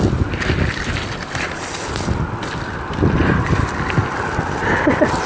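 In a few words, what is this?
wind noise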